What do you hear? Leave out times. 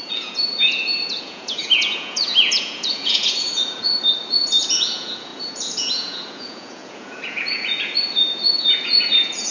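A chorus of small songbirds: overlapping chirps and whistled calls.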